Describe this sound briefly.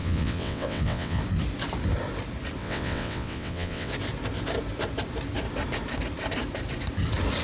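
Felt-tip marker scratching and rubbing on paper in many short strokes, faint, as an area is filled in with ink.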